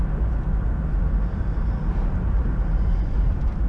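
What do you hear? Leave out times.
Steady low rumble of engine and road noise inside the cab of a moving truck.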